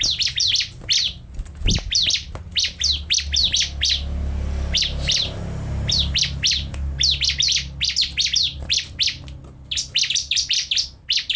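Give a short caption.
Bar-winged prinia (ciblek) singing.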